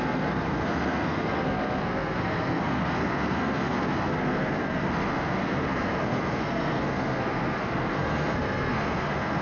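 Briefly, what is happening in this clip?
An overhead crane running on its rails, a steady mechanical noise that goes on without a break.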